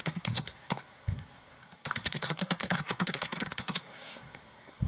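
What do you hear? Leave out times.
Typing on a computer keyboard.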